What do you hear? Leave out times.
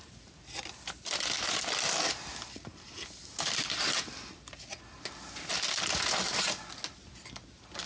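Crinkling and rustling of a waxed-paper graham cracker sleeve in irregular bursts as crackers are pulled out and laid in the pan, with a few single sharp clicks in the later part as crackers are snapped to fit.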